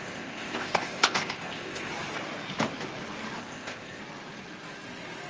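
A motor vehicle running steadily amid street noise, with a few sharp clicks or knocks, the loudest about two and a half seconds in.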